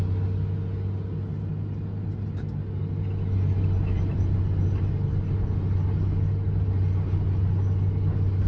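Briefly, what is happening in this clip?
John Deere 200LC excavator's diesel engine running steadily under load while the machine digs, with a faint high whine that rises and falls several times.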